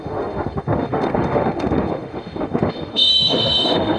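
Referee's whistle blown once for the kickoff, a steady shrill blast of a little under a second near the end, over the steady background noise of the ground.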